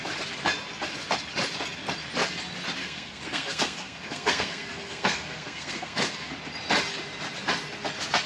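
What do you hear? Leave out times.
Pakistan Railways passenger coaches rolling past at close range, their wheels clicking over rail joints in a steady clickety-clack over the running-gear rumble.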